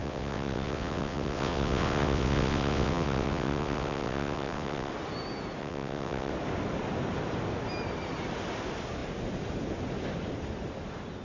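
Steady rushing wind noise buffeting the microphone outdoors, swelling a little about one and a half seconds in, with two faint high chirps around the middle.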